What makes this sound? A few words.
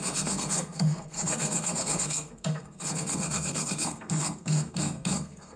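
file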